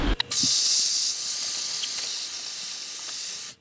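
Hair dryer blowing, heard faintly as a steady airy hiss with a faint thin whine, for about three seconds between two sudden cuts.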